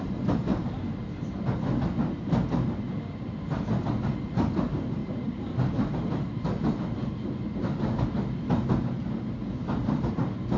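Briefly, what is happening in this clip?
Southend Pier's electric pier train running along the pier, heard from inside the carriage: a steady rumble of wheels on the track with frequent irregular clicks and knocks, and a faint steady whine.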